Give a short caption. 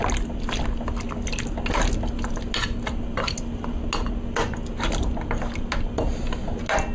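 Metal spoon clinking and scraping against a metal pot while pieces of mutton are stirred in water for blanching.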